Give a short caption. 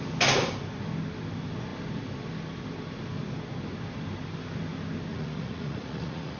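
Cikuray passenger train rolling slowly through a station: a steady low rumble and hum.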